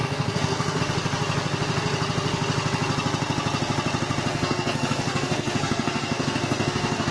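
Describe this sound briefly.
Quincy QR-325 two-stage reciprocating air compressor switching on and running steadily, its pump chugging with a fast, even beat as it builds tank pressure.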